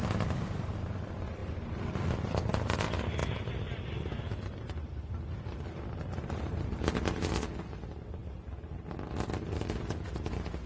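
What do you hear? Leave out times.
Long March 5 rocket engines heard from the ground after liftoff: a deep rumble shot through with ragged crackling. It fades steadily as the rocket climbs away.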